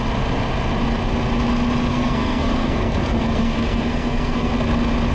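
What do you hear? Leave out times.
Triumph Tiger 1200 GT Explorer's three-cylinder engine running at a steady cruise under wind and road noise.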